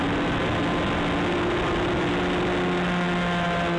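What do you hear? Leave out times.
Nitro glow engine of a Nexstar RC trainer airplane, heard very loud from its onboard camera.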